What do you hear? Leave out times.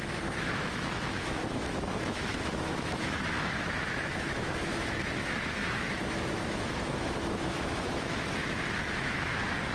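Kawasaki Ninja ZX-10R's inline-four engine accelerating hard through the gears.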